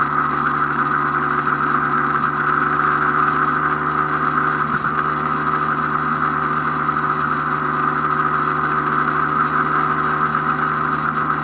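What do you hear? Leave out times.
Aprilia AF1's two-stroke single-cylinder engine running under way.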